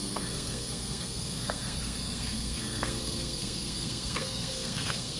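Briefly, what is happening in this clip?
Evening outdoor ambience: a steady high insect drone over a low rumble.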